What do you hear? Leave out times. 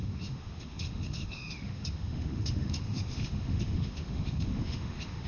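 Wetland ambience: small birds chirping over and over above a low rumble.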